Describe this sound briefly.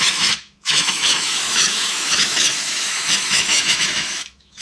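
Aerosol solvent spray hissing in several long bursts.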